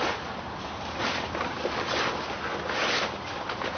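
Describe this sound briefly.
Fabric parasol cover rustling and swishing as it is pulled down and fitted over a crane, in a string of brief swishes.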